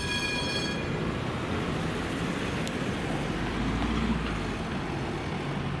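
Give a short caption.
Munich low-floor tram rolling through an intersection, its steel wheels squealing on the rails in a high, steady tone with several overtones.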